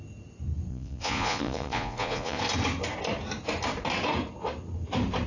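Wrench tightening the bolts that hold a stabilizer bar on a trolling motor's mounting bracket: quick, irregular clicks and ticks as the wrench turns and is re-seated on the bolt, starting about a second in.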